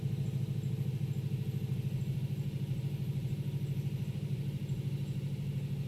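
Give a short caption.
LS3 V8 with Holley Sniper EFI in a 1978 Pontiac Trans Am, idling steadily while still cold from a cold start.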